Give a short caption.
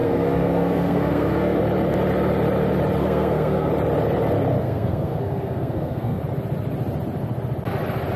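Motorcycle engine running on the move, its pitch climbing and dropping as the bike speeds up and changes gear.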